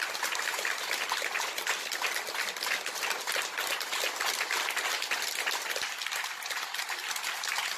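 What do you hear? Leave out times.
Audience applauding: many hands clapping in a dense, steady patter that carries on without a break.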